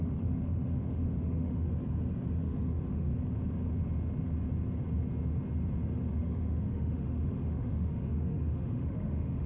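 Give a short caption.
Steady cabin noise of a jet airliner descending on approach, heard from a window seat over the wing. It is a loud, even rush of engine and airflow noise with a deep hum underneath and a few faint steady tones.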